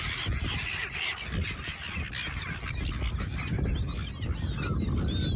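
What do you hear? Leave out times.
A flock of silver gulls calling: many short, high cries that rise and fall, overlapping one another, over a low rumble.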